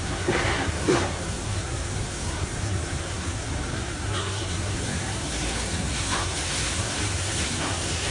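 Steady hiss and hum of a commercial kitchen's extraction hood and fans, with a faint thin whine that shifts slightly in pitch about halfway through. Stainless-steel trays clatter about half a second in, the loudest sound, and a few lighter metal clinks follow later.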